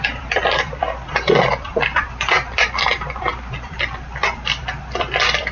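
Toy packaging being handled and turned over in the hands: a run of irregular crackles and clicks.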